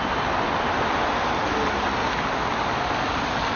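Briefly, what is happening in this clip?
Street traffic at a city intersection.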